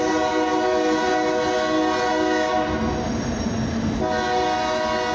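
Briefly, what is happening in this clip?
Diesel freight locomotive's air horn sounding a chord in four blasts (two long, one short, one long) over the steady rumble of the passing freight train.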